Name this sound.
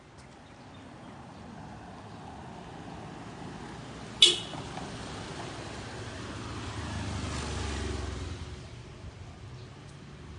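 vehicle horn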